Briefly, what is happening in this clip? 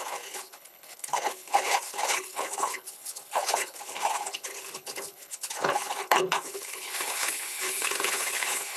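Irregular scraping and metallic clinking as nest material, hay and rust scale are scraped and pulled out of a rusted-out steel rocker and B-pillar cavity, with a steady low hum underneath.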